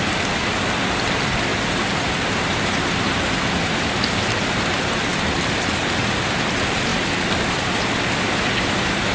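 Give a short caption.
Steady rain falling, an even, unbroken hiss of many drops with no thunder or other events.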